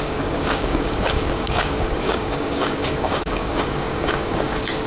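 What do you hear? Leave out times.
Close-up chewing of fresh raw vegetables, with crisp crunching clicks scattered irregularly through it.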